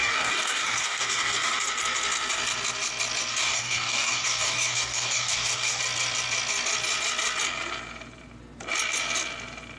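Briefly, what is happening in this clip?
Electric can opener running with its housing off.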